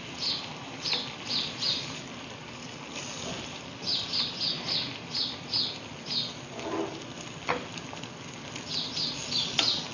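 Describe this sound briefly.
Beaten eggs frying in an oiled metal pan on medium-low heat give a soft sizzle while a wooden spatula stirs and scrapes them. A few light clicks of the spatula against the pan come through the sizzle.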